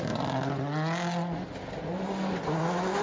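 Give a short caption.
Mini Countryman WRC rally car's 1.6-litre turbocharged four-cylinder engine at full throttle on a gravel stage: the engine note climbs through the revs and drops sharply at each gear change, again and again, with the hiss of tyres on loose gravel.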